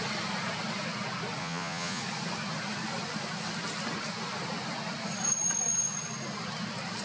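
Steady rumble of motor-vehicle traffic or an engine running, with a brief thin high-pitched squeal about five and a half seconds in.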